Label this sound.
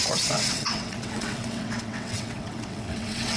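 Lego robot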